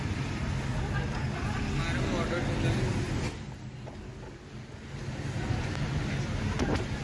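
Low, steady hum of a car moving slowly in traffic, heard from inside the cabin, with faint voices from the street. The sound drops away sharply for about a second around the middle, then returns, and there is a short click near the end.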